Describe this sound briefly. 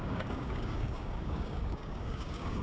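Wind buffeting the microphone over a mountain bike riding fast down a rough dirt trail: tyres rolling over roots and ruts, with the bike's frame and parts rattling over the bumps.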